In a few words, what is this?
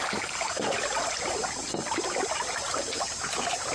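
chopping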